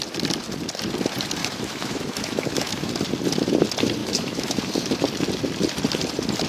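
Sacco dog wagon rolling fast over a gravel track: steady crunching of the wheels on the stones, with frequent small rattling clicks from the cart.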